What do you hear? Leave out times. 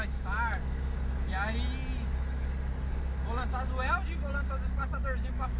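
Turbocharged car engine droning as heard from inside the cabin while driving.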